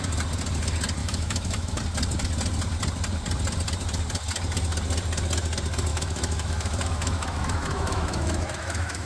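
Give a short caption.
1975 Chevrolet C65 truck engine starting up and running at a steady idle with a deep, even hum.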